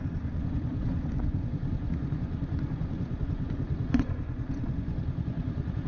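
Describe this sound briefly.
An off-road vehicle's engine running as it drives along a gravel track.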